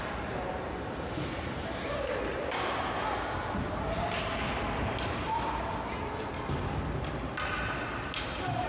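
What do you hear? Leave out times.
Ice hockey rink sound: scattered distant shouting voices, with sharp clacks and thuds of sticks and puck on the ice and boards.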